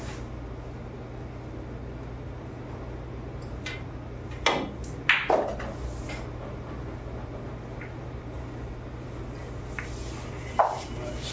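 A pool shot: the cue striking the cue ball, then sharp ball-on-ball clicks about four and a half to five and a half seconds in. A single further click comes near the end. A steady low room hum runs underneath.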